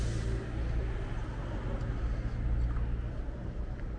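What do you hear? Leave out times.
Street traffic noise: motor vehicles running nearby.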